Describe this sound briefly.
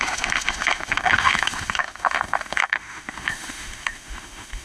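Close crackling and scraping in bursts, with a few short pauses: tall grass stalks and fishing gear rubbing against the microphone.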